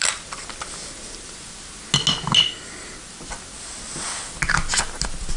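Small handling sounds of a pen and paper on a desk: a few light clicks, two sharp clicks with a brief ring a little over one and a half seconds in, then rustling near the end.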